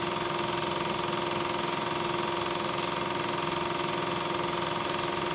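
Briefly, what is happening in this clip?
Steady, unchanging machine hum with a constant hiss, the running noise of a film projector during the transfer of silent regular 8 mm film.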